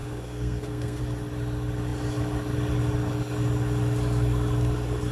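Steady low electrical hum with a few faint steady tones above it.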